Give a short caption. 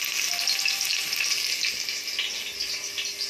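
Sliced onions frying in hot oil in a stainless steel pot: a steady sizzle full of small crackles and pops.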